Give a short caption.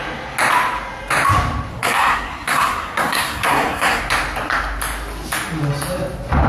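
Table tennis rally.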